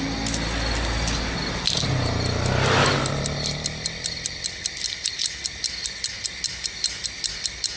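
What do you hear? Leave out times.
A single sharp click.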